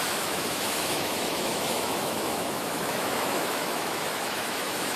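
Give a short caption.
Small waves washing onto a sandy beach.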